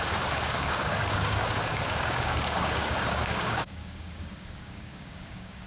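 Stream water rushing over rocks: a loud, steady rush that starts suddenly and cuts off abruptly about three and a half seconds in, leaving faint outdoor ambience.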